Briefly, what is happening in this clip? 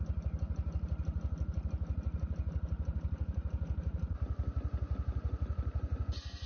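Half-scale Case steam traction engine running steadily with rapid, even exhaust beats while it drives a flat belt to a saw.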